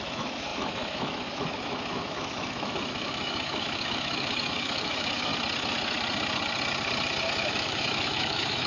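New Holland Al-Ghazi 65 hp tractor's diesel engine running steadily while working a tractor-mounted rotavator, growing slightly louder near the end.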